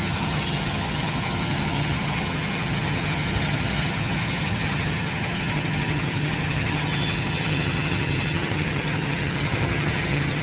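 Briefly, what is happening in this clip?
A vehicle engine runs steadily at low speed while driving through street floodwater, with a constant hiss of water.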